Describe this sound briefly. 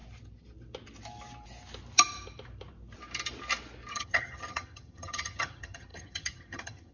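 Metal wrench clicking and clinking on the bolts of a car's clutch pressure plate as they are loosened one by one around the plate, in scattered short taps.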